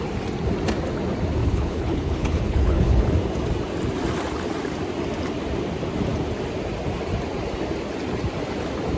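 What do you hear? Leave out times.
Whitewater rapids rushing and churning around a raft drifting through them, with wind buffeting the microphone.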